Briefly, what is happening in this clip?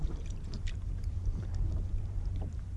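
A big rainbow trout thrashing at the surface beside a kayak while held by hand. Light drips and lapping water come first.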